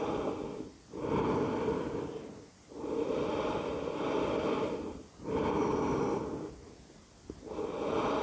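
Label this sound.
breathing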